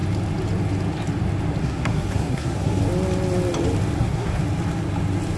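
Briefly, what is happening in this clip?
Chopped garlic and ginger sizzling steadily in hot oil in a small non-stick saucepan, frying until fragrant. A few light taps of wooden chopsticks against the pan come as the aromatics are stirred.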